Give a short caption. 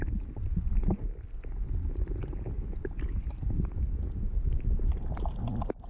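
Muffled underwater water noise heard through a submerged camera: a dense low rumble of churning, sloshing shallow seawater, scattered with small clicks and knocks.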